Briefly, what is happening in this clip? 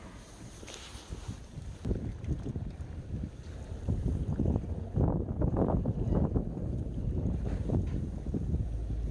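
Wind buffeting the microphone in uneven gusts, over sea water lapping below.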